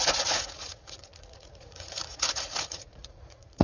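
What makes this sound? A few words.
plastic bag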